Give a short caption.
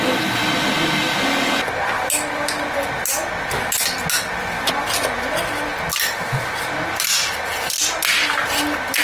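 Longer LK5 Pro 3D printer's stepper motors running with shifting tones.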